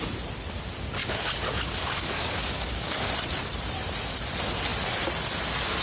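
Water sprinkling from the rose of a plastic watering can onto seedlings in grow bags: a faint, steady patter of spray, after a few soft knocks about a second in.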